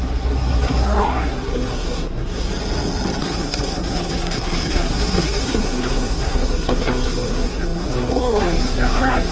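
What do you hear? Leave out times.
Boat motor running steadily under way over choppy sea, with water and wind noise.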